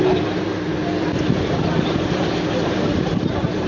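A steady engine-like hum with wind on the microphone.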